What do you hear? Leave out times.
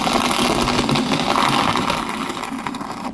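Trimming tool scraping and shaving grogged leather-hard clay off the underside of a large platter on a pottery wheel.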